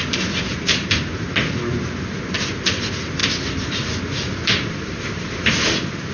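Chalk writing on a chalkboard: a string of short taps and scratchy strokes, with a longer scrape just before the end.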